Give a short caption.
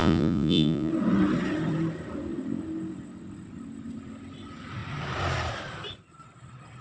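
Background of passing road traffic, engines swelling and fading several times, with a bird calling now and then.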